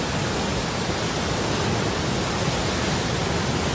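Steady rushing noise of a debris flow: a wet mass of mud and broken wood sliding over the ground.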